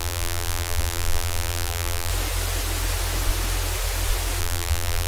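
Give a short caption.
Loud, unchanging static hiss with a low buzzing hum under it, covering everything else: noise on the live cam's audio feed.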